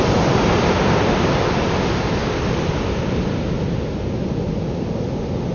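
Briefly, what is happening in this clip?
Pacific surf breaking and washing up a sandy beach.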